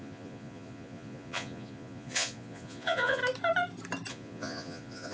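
A spoon scooping brown sugar from a plastic tub and tapping against it, giving two sharp knocks, the second the loudest. About three seconds in come a few short pitched squeaks that rise and fall.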